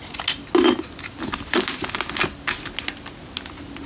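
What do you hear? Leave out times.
Gift wrapping paper being handled: scattered light crinkles and rustles.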